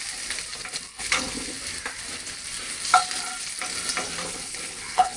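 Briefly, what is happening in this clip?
Potato and pumpkin cubes sizzling as they fry in hot mustard oil in a nonstick pan, stirred and scraped with a utensil.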